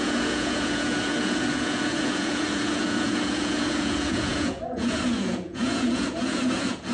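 Power drill running at a steady speed for about five seconds, then let off and restarted in short spurts four times before running steadily again.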